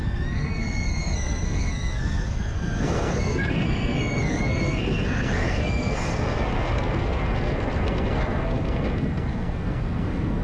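Heavy wind buffeting the microphone in flight. A high, wavering whistle comes through it for the first half and again near the end.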